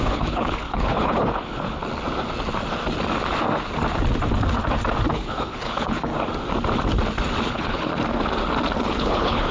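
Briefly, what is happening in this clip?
Mountain bike riding fast down a dry dirt and gravel trail: tyres crunching over loose stones and the bike rattling over bumps, a constant clatter with frequent knocks.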